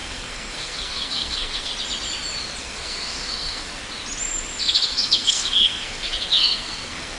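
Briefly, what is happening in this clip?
Birds chirping: many short, high calls and quick trills, in bursts with short lulls between them.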